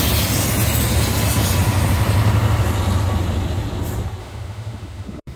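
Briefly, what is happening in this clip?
A Class 66 diesel locomotive runs past with its two-stroke V12 engine drumming low, hauling a rake of tank wagons amid heavy rail noise.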